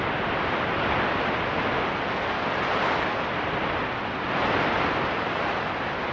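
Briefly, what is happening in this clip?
Solar radio emission from an M8.4-class solar flare, picked up by a radio receiver and played as audio.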